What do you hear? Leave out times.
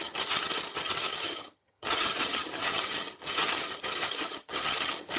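Orange 1000-watt blender with a copper-wound motor running at speed, grinding hard pieces of dried turmeric that rattle against the blades and the stainless steel jar. It is run in pulses.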